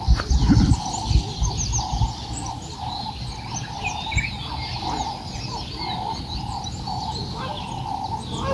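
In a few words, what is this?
birds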